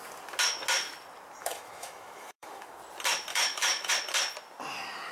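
Sharp metal clicks and taps with a short ring: threaded pipe fittings and tools being handled. Two come about half a second in, then a quick run of about five near the end.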